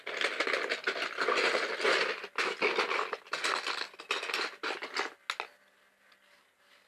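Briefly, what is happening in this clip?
Loose plastic Lego bricks rattling and clattering as a hand rummages through a tub full of them.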